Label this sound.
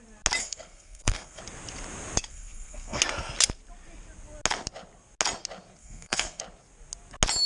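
pistol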